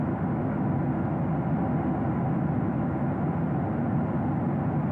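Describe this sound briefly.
Steady cabin noise of a jet airliner in cruise, heard inside the cabin: an even, unbroken rush of engine and airflow noise, mostly low in pitch.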